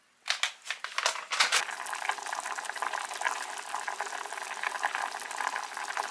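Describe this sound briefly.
Oden broth boiling in a hammered aluminium saucepan.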